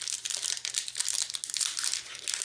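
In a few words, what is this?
foil wrapper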